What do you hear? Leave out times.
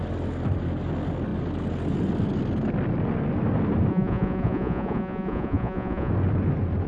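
Drone of a First World War biplane's engine in flight, steady and loud with a rush of air.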